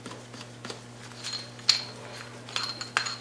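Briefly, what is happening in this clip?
Scattered light metal clicks and clinks as the parts of a coilover shock, with its threaded collars and washers, are handled on a workbench.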